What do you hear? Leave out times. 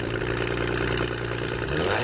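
Maserati Ghibli turbocharged 3.0-litre V6 through a Fi Exhaust valvetronic cat-back with quad tips, car standing still.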